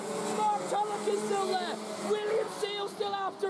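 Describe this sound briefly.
A pack of Rotax Max 125 single-cylinder two-stroke kart engines racing past, many engines overlapping, their pitch repeatedly rising under acceleration and falling off for the corners.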